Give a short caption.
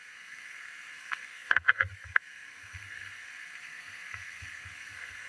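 CNC mill spindle running with flood coolant spraying as a key seat cutter cuts a slot in a stainless steel watch case.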